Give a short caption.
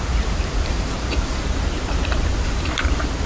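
A man chewing a mouthful of braised beef leg meat.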